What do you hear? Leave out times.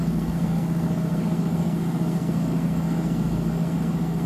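Steady mechanical hum of running machinery, with a low even tone.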